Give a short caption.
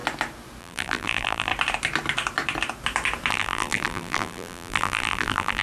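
Steady fast typing on a GEON F1-8X keyboard with lubed Sea Salt switches.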